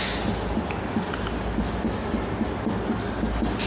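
Marker pen writing on a whiteboard: a run of short, irregular taps and scrapes as the tip forms letters, over a low steady room hum.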